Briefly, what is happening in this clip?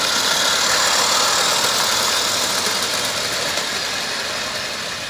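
Garden-railway model trains running along the track.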